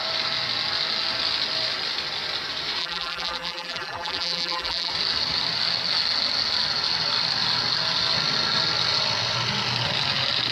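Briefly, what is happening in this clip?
Life-Like HO scale 0-4-0 saddle tank switcher's small DC motor and gears whirring steadily as it pulls a string of freight cars along the track, getting gradually louder as the train comes closer.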